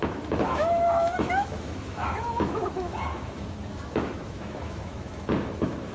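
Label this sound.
firecracker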